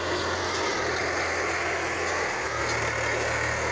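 Swaraj 855 tractor's three-cylinder diesel engine running under load as it pulls a fully loaded trolley of soil. The engine note steps up a little about two and a half seconds in.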